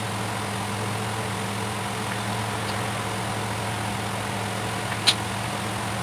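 Steady low machine hum, with one short sharp click about five seconds in.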